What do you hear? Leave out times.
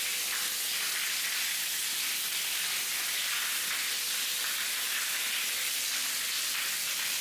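Wall-mounted waterfall shower spout running, a single stream of water pouring down with a loud, steady rush.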